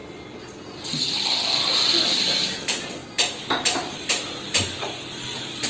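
A hiss lasting about two seconds, then about six sharp pats of hands on a baby's oiled skin, roughly half a second apart.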